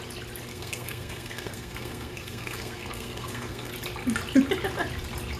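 Steady background hiss with a low hum underneath; a brief faint vocal sound about four and a half seconds in.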